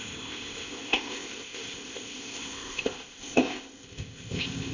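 Kuih siput being stir-fried in a wok: a spatula stirring through sizzling oil and spiced sauce. The spatula knocks against the wok three times, each knock ringing briefly, and the first, about a second in, is the loudest.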